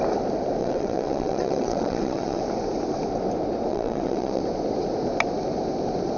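Steady rush of turbulent river water pouring over and below a low dam spillway, with one sharp click about five seconds in.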